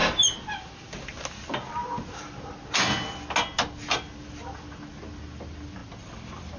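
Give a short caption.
Homemade retractable side step on a pickup being worked by hand: sharp metal clunks and clicks as it swings out and back, in three short clusters.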